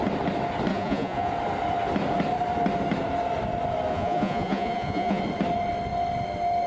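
Shin-Keisei N800 series electric train running past, its wheels clicking over rail joints, with a steady high-pitched whine over the rumble.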